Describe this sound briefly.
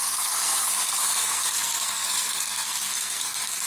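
Märklin H0 model trains running on pressed-steel M-track: a steady metallic rolling clatter of the wheels over the rails, with a steady low electrical hum underneath.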